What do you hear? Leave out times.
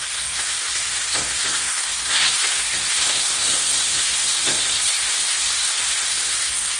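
Bonito tuna pieces sizzling steadily in oil in a hot frying pan, with a few clicks and scrapes of a metal spatula and slotted spoon against the pan as the fish is turned.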